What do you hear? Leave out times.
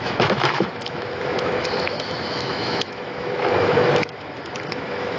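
Wind and rough water rushing against a wooden freighter canoe, with a steady hum underneath and scattered sharp knocks on the wooden hull.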